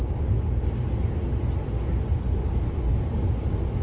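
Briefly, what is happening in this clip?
Steady low drone of a lorry's engine and road rumble heard inside the cab while cruising at a constant speed.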